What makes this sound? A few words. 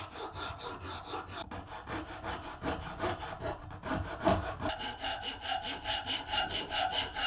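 file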